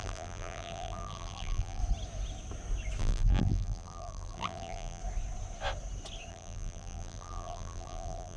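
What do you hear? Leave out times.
Outdoor birdsong.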